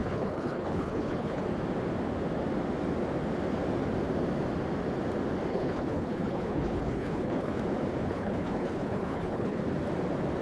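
Steady rushing of a fast-flowing river running past the rocks, an even, unbroken wash of water noise.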